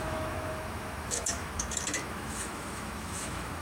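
A quick cluster of light metallic clicks from a wrench being worked on a thread tap as it cuts new threads in a stripped cylinder-head bolt hole, about one and a half seconds in.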